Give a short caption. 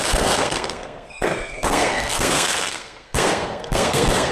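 Fireworks going off. It opens with a whistling firework falling in pitch.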